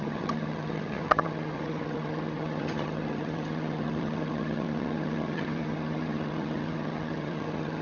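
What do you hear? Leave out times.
Microwave oven running with a steady hum.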